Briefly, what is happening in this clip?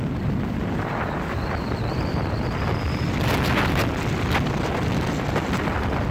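Loud wind rushing and buffeting over the microphone of a camera carried by a downhill skier.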